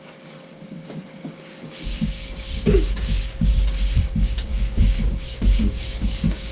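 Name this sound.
fabric rustling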